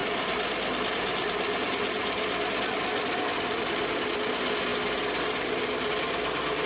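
Pillar drill press running under load, its bit cutting steadily through a steel angle bar.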